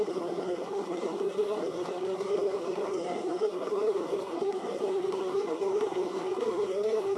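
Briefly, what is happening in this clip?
Furnace heating a silica crucible to melt flux into a glaze.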